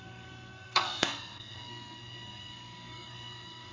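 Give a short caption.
TIG welding arc struck on mild steel square tubing.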